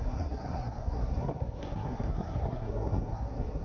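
A Suzuki V-Strom 650 motorcycle under way at road speed: heavy, steady wind rush on the microphone with the bike's V-twin engine running underneath.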